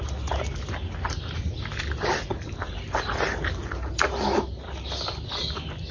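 Close-miked wet chewing and lip-smacking of a mouthful of oily curry and rice, an irregular run of sticky mouth clicks, with the squish of a bare hand mixing curry into rice.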